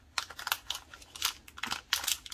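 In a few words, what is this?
plastic pouch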